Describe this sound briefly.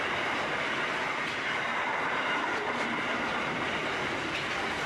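Freight train wagons rolling past, a steady noise of steel wheels running on the rails that neither builds nor fades.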